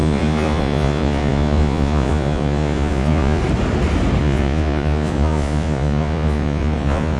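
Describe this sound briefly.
A tram running past on a wet city street, its rail noise blended into steady traffic and street noise.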